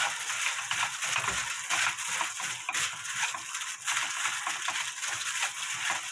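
A hand in a disposable plastic glove kneading and tossing boiled pork skin with garlic and oil in a frying pan: an irregular crackling rustle of the glove and the pork skin.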